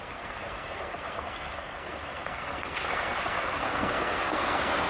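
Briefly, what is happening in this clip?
Jeep Gladiator driving along a dirt trail: a steady rush of tyre and road noise over a low rumble, growing louder as it goes.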